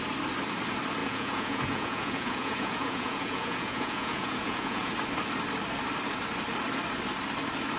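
Cuisinart food processor running steadily, its blade chopping basil, garlic and olive oil into pesto.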